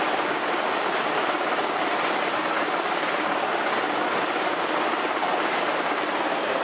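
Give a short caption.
SH-60 Seahawk helicopter flying overhead, its rotor and twin turboshaft engines making a loud, steady, unbroken din.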